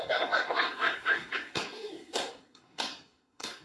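A woman laughing and squealing excitedly with quick hand claps, then four sharp smacks about half a second apart, growing fainter.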